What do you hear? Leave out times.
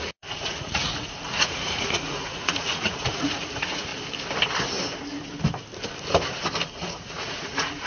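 A caver crawling out of a tight squeeze: a muddy oversuit and boots scraping and rustling against rock and mud.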